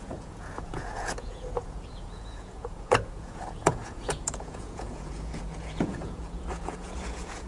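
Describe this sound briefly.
Scattered small clicks and taps of gloved fingers handling the plastic brake fluid reservoir and its filler strainer.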